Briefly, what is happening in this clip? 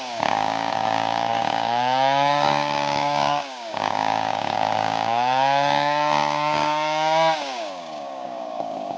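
Two-stroke chainsaw cutting through a thick log.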